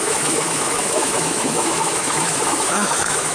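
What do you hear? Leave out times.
Shallow rocky stream trickling and rushing steadily.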